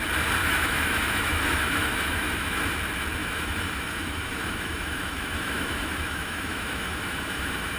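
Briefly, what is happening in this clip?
Steady rush of wind over a moving camera's microphone during a fast descent on an asphalt mountain road.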